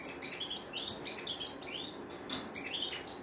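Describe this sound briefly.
European goldfinches singing: a rapid, unbroken twittering of short high chirps and quick arching notes.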